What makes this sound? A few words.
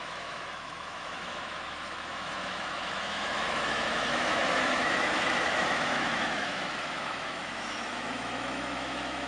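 truck engine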